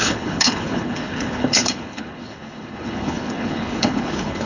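A few sharp metal clinks from a socket wrench being handled and set onto the centre bolt of a new rotary lawnmower blade, the blade fitted because the old one was blunt.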